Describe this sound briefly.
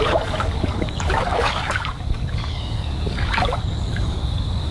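Footsteps in boots wading through shallow swamp water: a slow run of sloshing splashes, one per step.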